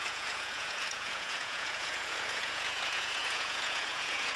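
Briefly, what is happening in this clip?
Battery-powered Plarail toy trains running on plastic track.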